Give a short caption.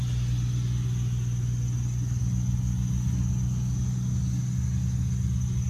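Heavy diesel machinery, a whole-tree chipper being fed by a knuckleboom loader, running with a steady low drone.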